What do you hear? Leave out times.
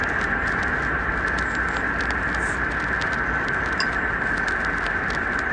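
Puppy suckling at its mother's teats: quick, irregular small wet clicks and smacks over a steady high hiss.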